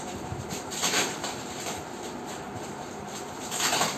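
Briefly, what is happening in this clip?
Clear plastic stretch film wrapped around a cardboard box crinkling and rustling under hands in short, irregular bursts.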